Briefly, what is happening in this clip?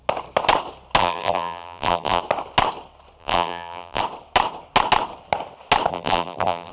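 Pistol shots fired in quick pairs and strings, with short pauses between target arrays. A few hits on steel targets ring out briefly with a metallic clang.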